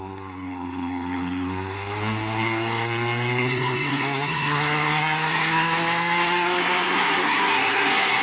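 Hyundai i30N's turbocharged 2.0-litre four-cylinder running on a chassis dyno. Its revs climb slowly and evenly through a gear under load, over a steady rushing noise.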